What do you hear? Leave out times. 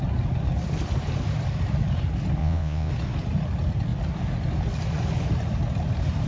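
Motorboats running as they pass by, a steady low rumble mixed with water wash and wind noise on the microphone.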